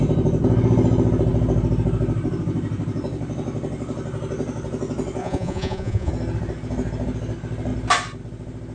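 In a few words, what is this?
mini excavator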